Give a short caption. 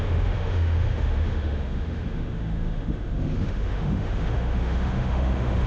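Daihatsu Feroza's 1.6-litre four-cylinder engine running under load as the 4x4 drives through mud.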